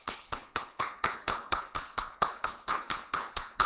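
Two people clapping their hands in a fast, steady rhythm, about four claps a second.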